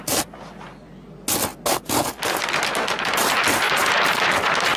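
A large paper sheet being rolled up around a cardboard tube: a few separate clicks, then from about halfway a dense, continuous crackling and crinkling of the paper.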